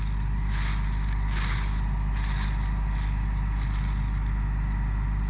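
A combine's diesel engine running steadily, with crackling, crunching steps through dry corn stalks and husks about a half, one and a half and two and a half seconds in.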